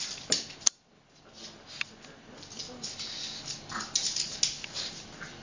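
Pug snuffling and chewing at a tug toy, with several sharp clicks. A short pitched whine rises near the end.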